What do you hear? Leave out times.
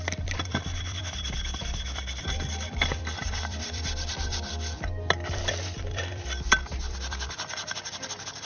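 Wire scouring pad rubbed hard back and forth over the burnt base of a metal cooking pot, scouring off burnt-on residue.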